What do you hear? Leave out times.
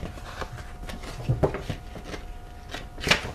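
Pages of a picture book being turned and handled: faint paper rustles and soft taps.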